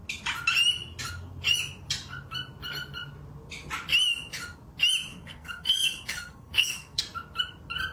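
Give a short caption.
Cockatiel calls.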